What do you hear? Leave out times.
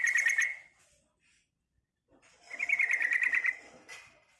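Yellow-vented bulbul (trucukan) singing.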